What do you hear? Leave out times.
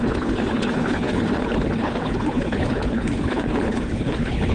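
Steady vehicle running noise: a constant low hum under a continuous rushing noise.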